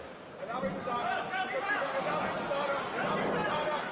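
Several voices shouting over one another against an arena crowd's murmur, rising about half a second in and loudest near the end.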